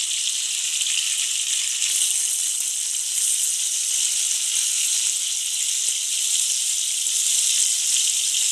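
Masala-coated fish steaks shallow-frying in oil in a kadai, a steady sizzle. The pieces have been turned and are frying on their second side over a low flame.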